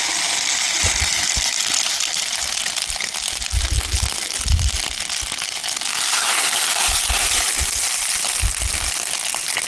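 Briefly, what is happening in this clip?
Egg-soaked cinnamon-raisin bread frying in a cast-iron skillet, sizzling steadily.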